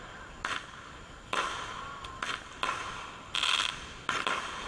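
Fireworks going off: a string of sharp bangs, about six in five seconds, with two short bursts of hiss between them.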